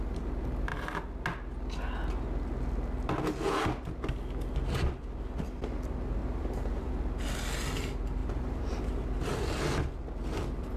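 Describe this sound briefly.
Steel bench scraper pressed and rocked through a baked gluten-free pizza crust: crisp crust crackling and crunching, with the metal edge scraping against the slate board in several louder strokes.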